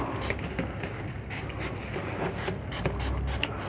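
Hand spray bottle misting a group of pigeon squabs in a quick series of short spray bursts, about two or three a second, with faint rustling of the birds being handled.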